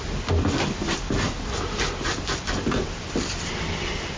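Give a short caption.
Bristle brush dabbing and scrubbing paint onto a painting board: faint, scattered taps and scrapes at irregular intervals.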